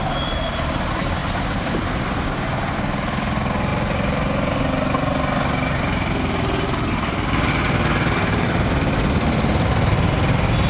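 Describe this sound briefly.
Street traffic moving slowly through floodwater: engines of cars, a small goods truck and motorcycles running as their wheels wash through the water on the road.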